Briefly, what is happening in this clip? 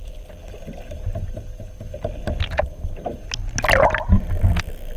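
Underwater sound beside a boat hull: a low rumble of moving water with many scattered sharp clicks, which include a porpoise's echolocation clicks as it hunts fish.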